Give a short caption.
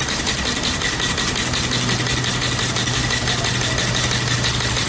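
Tarot beam-type Stirling hot-air engine running, its moving parts making a fast, even ticking clatter.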